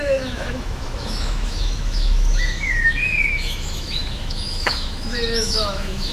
Via Leone Amici, Serra De Conti AN, Italia - vicolo cieco con gatto
Scendendo le scale di un vicolo cieco, passando sotto un porticato semi-chiuso che finisce in una piccola piazza dove ad aspettare c'è un gatto.
(Binaural: Dpa4060 into Shure FP24 into Sony PCM-D100)